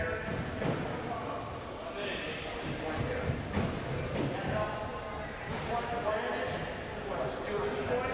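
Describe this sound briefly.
Many voices talking and calling out at once in a large hall, with occasional thuds.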